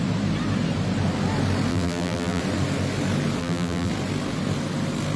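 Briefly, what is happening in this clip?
A pack of racing go-kart engines running hard together, a steady, loud, continuous drone as the field passes through a corner, heard inside a large metal arena.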